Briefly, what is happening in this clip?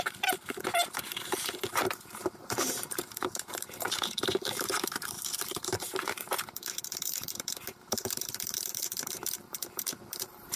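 Small metal parts clicking, rattling and scraping as cable ring terminals are handled and fitted onto a battery terminal bolt inside a plastic jump-starter case.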